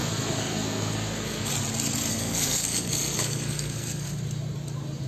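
An engine running steadily at idle, a loud, even low hum.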